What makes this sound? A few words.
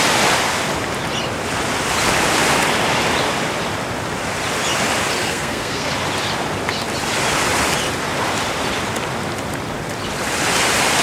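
sea waves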